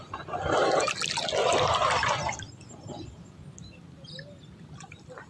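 Water sloshing and splashing in three short bursts over about three seconds, then near silence.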